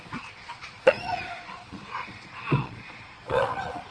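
Dogs playing and barking in short bursts. About half a second in comes a sharp, high yelp that slides down in pitch.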